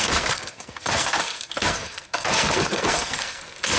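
A laptop being smashed with a hammer: repeated crunching, shattering blows, about one every two-thirds of a second, as its casing and screen break apart.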